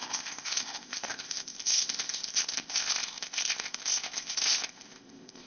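Foil wrapper of a 2011 Topps Chrome baseball card pack crinkling as it is torn open by hand. Rapid crackles come and go, with the loudest near the middle, and stop about five seconds in.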